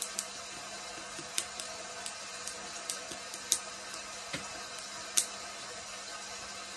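Hands massaging the neck: faint, soft rubbing of skin with a scatter of sharp, irregular clicks, about one or two a second, over a steady low hum.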